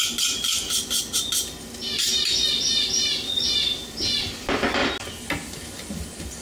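A metal utensil knocking and scraping butter off a small tray into a stainless steel saucepan, with quick clicks about four a second for the first two seconds. A run of high chirps follows, then a few single clunks of kitchenware.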